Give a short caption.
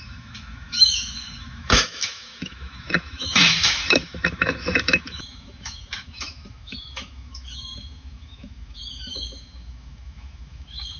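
.22LR rimfire benchrest rifle being fired and worked.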